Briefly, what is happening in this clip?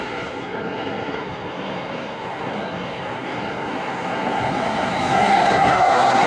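JR East E231 series electric train arriving at a station platform.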